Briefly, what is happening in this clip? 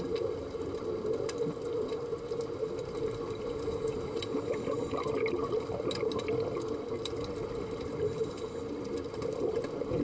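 Underwater sound of a scuba diver breathing through a regulator: slow breaths.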